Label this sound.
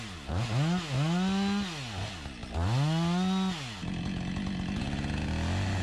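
chainsaw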